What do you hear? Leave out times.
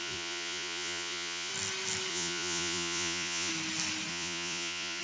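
Handheld rotary tool with a fine pink grinding stone bit, running with a steady whine as it smooths a carved stone sculpture in the finishing pass.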